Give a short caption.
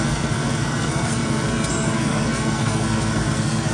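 Zero-turn riding mower and Trac Vac leaf vacuum engines running steadily while vacuuming leaves.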